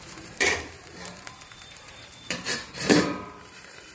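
A pitha frying in oil in an aluminium kadai, a low steady sizzle, broken by about four metal clanks, the loudest about three seconds in, as an aluminium plate is set over the kadai as a lid.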